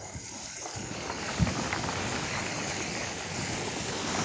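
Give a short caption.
Sea waves breaking and washing up the shore.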